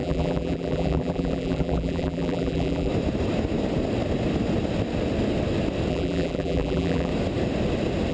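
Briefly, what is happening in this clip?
Steady road noise of a motorcycle cruising at speed, heard from the bike itself: a low, even rush of wind and engine that does not change.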